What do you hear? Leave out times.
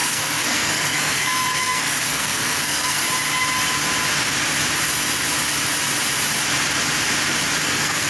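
Sawmill saws running and cutting timber.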